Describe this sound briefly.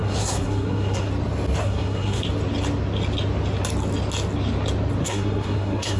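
Close-miked chewing and mouth sounds of a person eating rice with peas and paneer curry by hand, with many scattered short wet clicks and smacks over a steady low hum.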